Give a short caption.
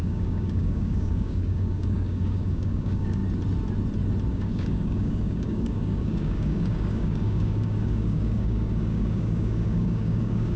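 Cabin noise of a passenger jet airliner taxiing: a steady low rumble from the engines at taxi power, with a faint steady whine above it.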